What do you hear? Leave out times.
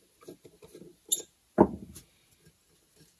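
Small clicks and scrapes of metal parts and a hand tool being worked on a carburetor body at a workbench.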